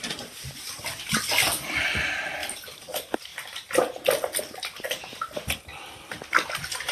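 Soapy water splashing and sloshing in a plastic bucket as hands scrub a wet puppy, with a brief whimper from the puppy about one and a half seconds in.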